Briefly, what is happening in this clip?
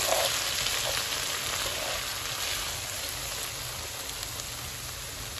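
Sliced mushrooms scraped off a plate into a hot nonstick pan of onions.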